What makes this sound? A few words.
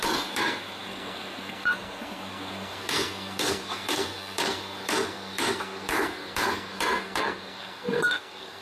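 hammer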